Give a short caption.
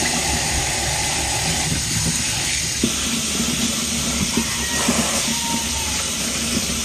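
Steady hiss of running water, changing abruptly in character a few times.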